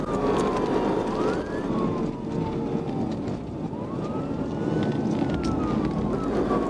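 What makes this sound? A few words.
police siren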